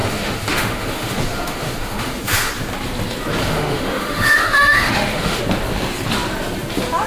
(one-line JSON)
{"title": "vianden, castle, wooden floor", "date": "2011-08-09 21:28:00", "description": "In the upper level of the castle. The sound of the wooden floor as the visitors move around on it.\nVianden, Schloss, Holzboden\nIm Obergeschoss des Schlosses. Das Geräusch des alten Holzbodens, auf dem die Besucher laufen.\nVianden, château, sol en parquet\nAu premier étage du château. Le bruit du parquet en bois sur lequel se déplacent les visiteurs.\nProject - Klangraum Our - topographic field recordings, sound objects and social ambiences", "latitude": "49.94", "longitude": "6.20", "altitude": "291", "timezone": "Europe/Luxembourg"}